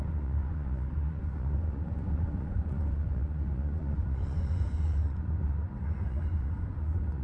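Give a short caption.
Steady low road rumble inside a car's cabin at expressway speed, tyre and engine noise through the closed windows.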